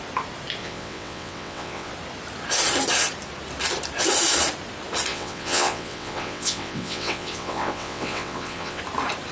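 Spicy cup noodles being slurped with chopsticks: three or four short, loud slurps between about two and a half and five and a half seconds in, followed by softer small mouth clicks.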